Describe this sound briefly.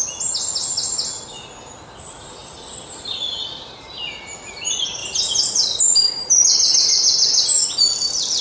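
Small birds chirping and twittering in rapid high trills.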